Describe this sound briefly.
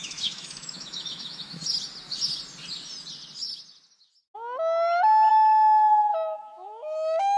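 Low rushing noise.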